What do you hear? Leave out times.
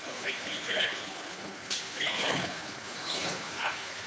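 Indistinct voices and background chatter over a steady hum.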